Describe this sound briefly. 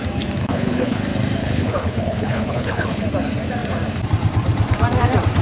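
Indistinct chatter from a crowd over a steady engine running in the background.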